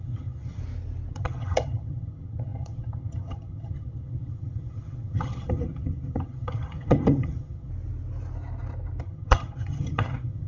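Cables and a plastic plug-in power adapter being handled, with a few sharp clicks and one duller thud as the adapter's DC plug is worked out of the ECU programmer. A steady low hum runs underneath.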